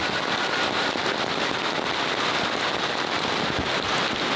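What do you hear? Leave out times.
Steady rain falling on forest foliage: a dense, even hiss of countless drops.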